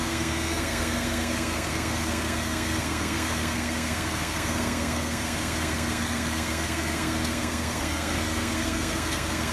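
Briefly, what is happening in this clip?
Squash harvester running, a loud, steady machinery drone from its drive and conveyors.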